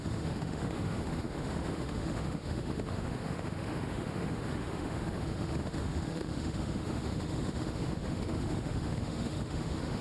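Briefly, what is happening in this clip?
DJI F550 hexacopter's six brushless motors and propellers running in flight, heard from the camera on board as a loud, steady hum, with wind buffeting the microphone.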